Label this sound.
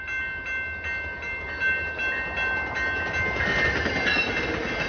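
railroad crossing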